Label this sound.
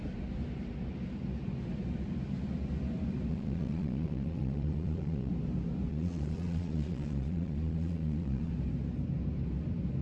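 train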